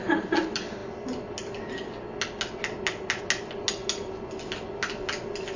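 Metal utensil clinking and scraping against a small steel bowl while mixing an avocado-and-honey paste, in quick irregular clicks.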